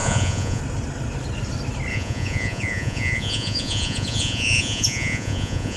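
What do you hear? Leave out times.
Small birds chirping in two spells over a steady low rumble from a passenger train pulling away down the line.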